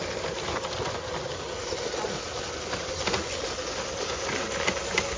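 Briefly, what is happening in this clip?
Radio-controlled model truck's electric motor and gearbox whining steadily as it drives and tows a trailer over a dirt track.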